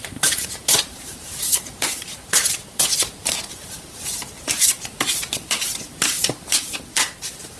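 A deck of tarot cards shuffled by hand overhand, the packets of cards slapping together in short crisp strokes, about two or three a second.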